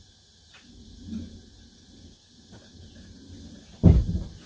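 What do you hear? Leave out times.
Scattered soft knocks, clicks and thumps of a person moving about on tatami mats and handling things nearby.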